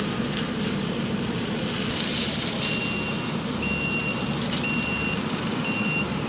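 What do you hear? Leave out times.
Kubota SVL90 compact track loader's diesel engine running steadily under load, driving an SSECO forestry mulcher head into brush.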